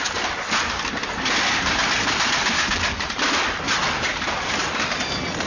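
Dense, continuous battle gunfire: rapid rifle and machine-gun shots cracking one over another with no break.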